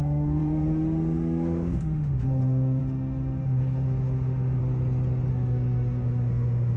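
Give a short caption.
Honda Civic Si's 2.4-litre four-cylinder engine, heard from inside the cabin, pulling up through the gears of its manual gearbox.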